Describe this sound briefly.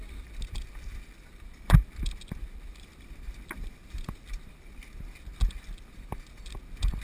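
Mountain bike descending a rocky dirt singletrack, heard from a camera mounted on the bike: a steady low rumble from the tyres and frame, broken by frequent sharp clatters and knocks as it rides over stones and roots.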